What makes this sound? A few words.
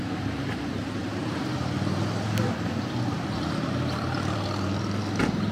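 engine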